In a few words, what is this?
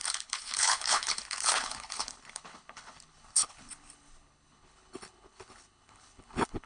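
card pack wrapper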